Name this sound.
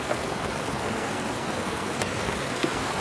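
river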